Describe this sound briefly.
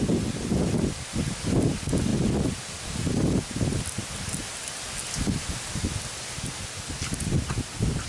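A nylon fishing net rustling and dragging on mud as it is handled by hand, over an uneven low rumble that swells and fades throughout.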